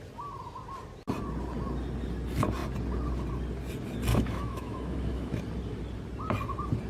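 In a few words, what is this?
knife chopping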